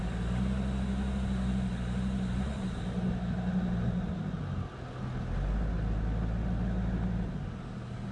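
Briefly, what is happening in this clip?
Toyota Land Cruiser HZJ73's 1HZ inline-six diesel engine running at low revs while crawling along a dirt trail, its note stepping up and down several times as the throttle changes.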